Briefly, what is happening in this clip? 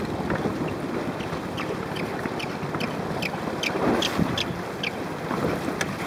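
Wind buffeting the microphone over choppy sea water lapping.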